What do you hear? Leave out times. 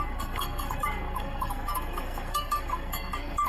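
Small bell on a grazing sheep's neck clinking irregularly as the sheep moves its head, among faint quick clicks.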